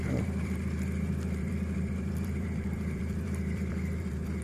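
A small engine running steadily at idle: an unchanging low hum with a fainter steady high whine above it.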